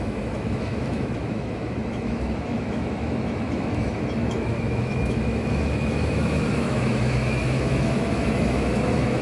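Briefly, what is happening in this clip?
Hong Kong double-decker tram running along street tracks, heard from on board: a steady rumble and rattle that grows a little louder.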